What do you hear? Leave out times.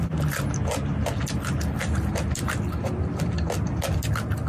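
Close-up chewing and crunching of a mouthful of raw vegetables and herbs.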